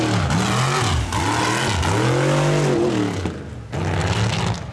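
One-ton class mud truck engine revving hard, its pitch swelling up and falling back several times as the driver works the throttle over the dirt track.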